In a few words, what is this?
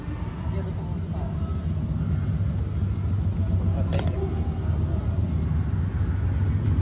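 traffic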